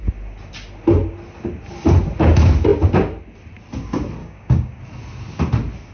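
Wooden furniture being shifted across a floor: a series of irregular knocks and bumps, busiest about one and a half to two and a half seconds in.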